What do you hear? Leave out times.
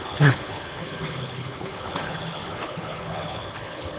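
Steady high-pitched shrill of an insect chorus.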